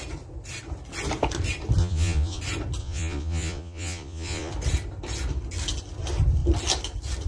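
Rhythmic metallic clicking and rubbing, about three or four clicks a second, with a low rumble that swells now and then, from hand work on the Expedition's front wheel, brake and steering parts.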